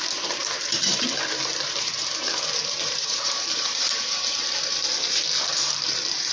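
Metal slotted spatula stirring and turning rice in a cooking pot: faint scraping, with a knock about a second in and a lighter tap near four seconds, over a steady hiss.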